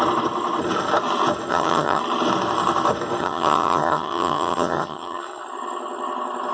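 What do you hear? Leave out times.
Car alternator run as an electric motor from an 800 W ebike controller, spinning a steel nut on its shaft with a steady whine while the edge of a file scrapes and grinds the turning nut.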